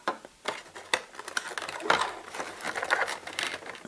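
Hands handling the unboxed parts: a plastic power-over-Ethernet adapter set down on a wooden table with a light knock, then the antenna feed worked out of its cardboard box insert, with scattered clicks, rustling and scraping that grow denser in the second half.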